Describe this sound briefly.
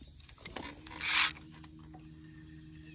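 A boat's electric trolling motor humming steadily, its pitch shifting a couple of times as its speed changes.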